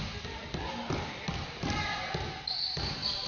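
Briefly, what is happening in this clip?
Basketballs bouncing repeatedly on a gym floor as players dribble and shoot, the thuds echoing in a large gymnasium, with children's voices now and then.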